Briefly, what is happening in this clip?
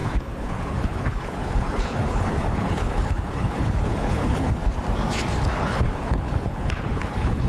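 Steady, loud rustling and rubbing noise on a clip-on microphone as a large paper booklet is handled and pressed close to it.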